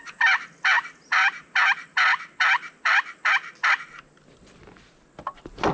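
Turkey call sounding a series of about nine hen yelps, evenly spaced at a little over two a second, after a short two-note opening. A few clicks and rustles near the end.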